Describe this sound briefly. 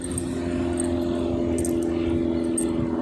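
A steady engine drone made of several held tones that shift slightly in pitch.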